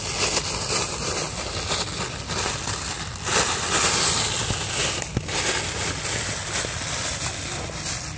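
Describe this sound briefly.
Thin plastic bag crinkling and rustling as it is handled.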